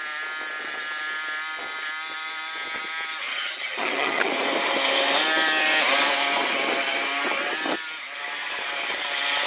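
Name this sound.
lawn mower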